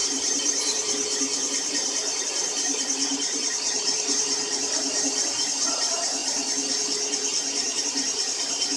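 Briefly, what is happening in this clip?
Cylinder boring machine running steadily as its boring bar bores one cylinder of an engine block: an even mechanical gear-and-motor drone with a steady high hiss.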